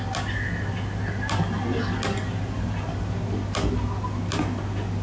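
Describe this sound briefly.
Computer mouse clicking: about seven single, sharp clicks at irregular intervals, over a low steady electrical hum.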